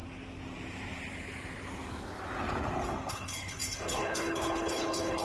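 CSX freight locomotive horn sounding one long, steady chord from about three and a half seconds in, the train still approaching. Just before it, the crossing bell starts ringing in rapid even strokes, over road traffic crossing the tracks.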